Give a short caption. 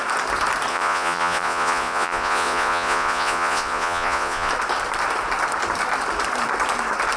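Audience applauding, starting suddenly and continuing steadily.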